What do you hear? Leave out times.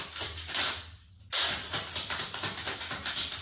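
Tarot deck being shuffled by hand, cards flicking against each other in a fast run of light clicks.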